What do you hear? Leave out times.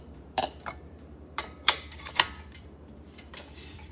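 Socket ratchet wrench clicking in quick runs, mixed with sharp clanks of metal tools and parts.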